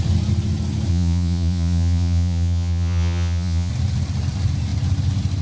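Monster truck engine running steadily at idle, a loud, deep, even engine note.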